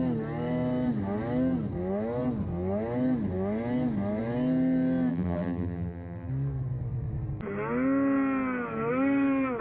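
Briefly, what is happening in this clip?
Snowmobile engine revving up and down over and over as the throttle is worked.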